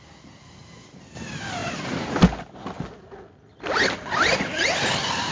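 Hobao Hyper ST Pro RC truck's brushless electric motor and drivetrain whining under hard driving. The pitch falls about one and a half seconds in and a sharp knock comes near the middle, then several quick rising whines follow as the truck accelerates again, fading near the end.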